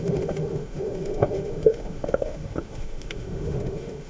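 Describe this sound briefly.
Muffled underwater sound picked up by a submerged camera.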